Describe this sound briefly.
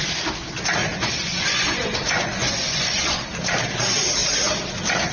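Automatic four-side sealing packing machine for pregnancy test kits running.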